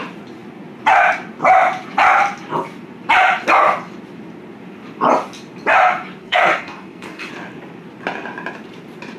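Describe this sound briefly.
Boxer puppy barking.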